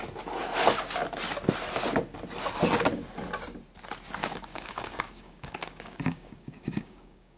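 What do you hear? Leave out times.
A cardboard doll box with a clear plastic window being handled and opened by hand: irregular crinkling, tapping and short tearing sounds of the cardboard, tape and plastic packaging.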